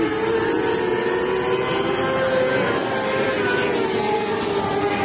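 Engines of several mini sprint race cars running on a dirt oval, overlapping, their pitch rising and falling gently as they drive around the track.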